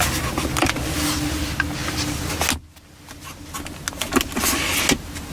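Plastic clicks and snaps from a 2013 Lexus GS350's rear armrest as its storage compartment lid is worked and its cup holder is pulled out. The sharpest clicks come about half a second in and about two and a half seconds in, with a few lighter ones later, over a steady low hum in the car's cabin.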